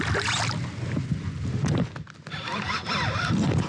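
A hooked northern pike thrashing and splashing at the surface beside a kayak: a burst of splashing at the start, a sharp click about one and a half seconds in, then more splashing and rattling as it fights on the line.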